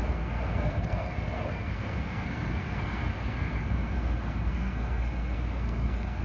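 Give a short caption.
Running noise of a Hankyu Kyoto Line limited express train at speed, heard inside the passenger car: a steady low rumble of wheels on rail with a faint whine above it.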